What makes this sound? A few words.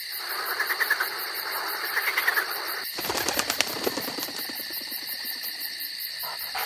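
car horn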